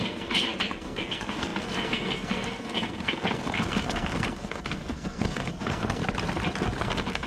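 Charcoal briquettes pouring from a paper bag into a Weber charcoal kettle grill, a steady clatter of many small knocks as they tumble onto the metal grate and bowl.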